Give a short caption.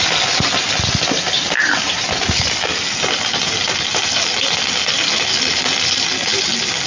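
Hot oil sizzling in a kadai as food goes in, with the clicks and scrapes of a metal spatula stirring.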